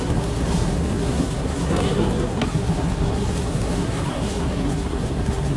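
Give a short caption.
Steady low rumble of a moving car's road and wind noise, heard from inside the cabin while pacing a freight train.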